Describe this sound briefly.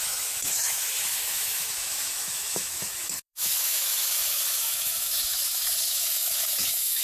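Tomatoes and spice masala sizzling in a hot metal wok while a metal spatula stirs them, scraping and clicking against the pan.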